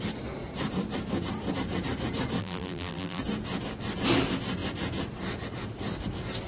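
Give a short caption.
Wax crayon rubbing on paper in quick back-and-forth shading strokes, faint and scratchy, with a few brief pauses. The crayon is being pressed lightly for pale shading.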